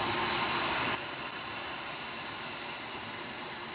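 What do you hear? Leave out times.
Pet-snack food extrusion line running: a steady mechanical hum from the extruder's electric motor and gearbox, with a constant high-pitched whine.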